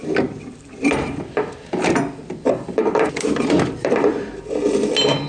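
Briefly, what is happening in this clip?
Irregular metal clinks and knocks as a snowblower's drive shaft is slid out and its friction disc assembly is lifted free of the frame.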